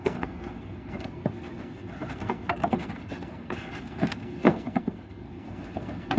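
White corrugated cardboard being folded and handled: irregular short knocks and scrapes as flaps are bent over, tabs tucked in and the box piece moved, over a steady low room hum.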